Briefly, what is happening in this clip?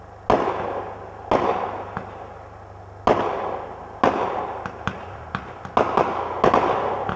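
Aerial fireworks bursting overhead one after another.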